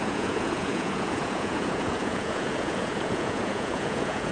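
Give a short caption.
A small stream running steadily, a constant even rush and splash of flowing water.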